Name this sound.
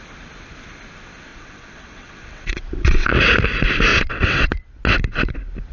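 water splashing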